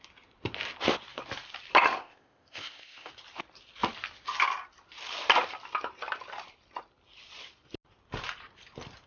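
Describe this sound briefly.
Dry firewood sticks clattering and knocking as they are set down and stacked on rock, with footsteps crunching through dry leaf litter. Irregular crunches and knocks.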